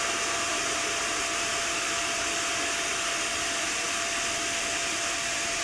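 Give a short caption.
A powerful 12-volt DC axial fan running at full speed: a steady rush of air with a constant motor whine, held at one pitch.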